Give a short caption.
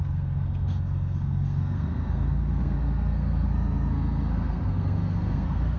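Scania 113 truck's six-cylinder diesel engine running under way, heard from inside the cab.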